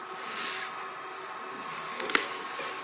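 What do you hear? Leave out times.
A white cardboard gift box being packed and closed by hand.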